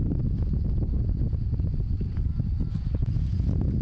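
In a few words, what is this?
engine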